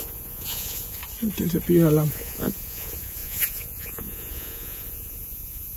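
A man's voice saying a short word about a second in, over a low steady background hum, with a few faint clicks.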